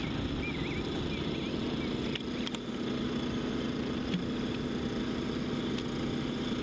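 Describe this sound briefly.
Small engine-driven water pump running steadily at a constant speed, feeding water through the fill hose into the flood-barrier tubes. A few brief knocks sound over it.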